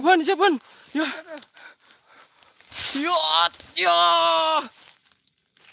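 A voice crying out in wordless exclamations, with one long, steady cry held for about a second near the end.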